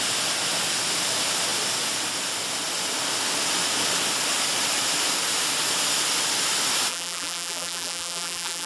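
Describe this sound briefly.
Plastic bottle washing and recycling line machinery running.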